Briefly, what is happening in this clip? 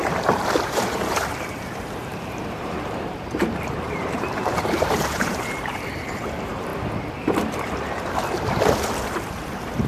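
A single sculling boat being rowed.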